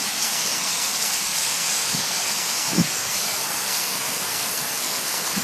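Steady rustling hiss of a large flock of common starlings flying overhead in a murmuration. A few low thumps break through, the loudest about three seconds in and two smaller ones near the end.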